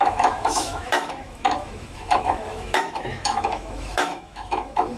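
Hand wrench clicking and clinking on a rear suspension linkage bolt of a Kawasaki KLX 150 as the bolt is refastened during reassembly. The metal clicks come in irregular short clusters, each with a brief ring.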